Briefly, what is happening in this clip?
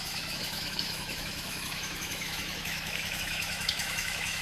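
Storm runoff rushing down a freshly dug drainage creek bed, with a compact tractor-loader-backhoe's engine idling steadily underneath.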